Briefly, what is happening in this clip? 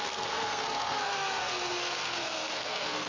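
Lifted mud-bog truck's engine working through deep mud.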